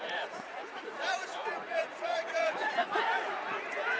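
Several voices shouting and calling out at once during a rugby sevens game, overlapping so that no words come through.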